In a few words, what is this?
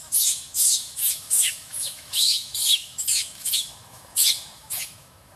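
monkey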